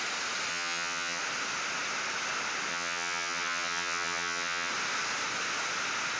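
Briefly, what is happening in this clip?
Heavy hail and torrential rain pounding a sheet-metal shed roof and the ground in a loud, dense, unbroken roar.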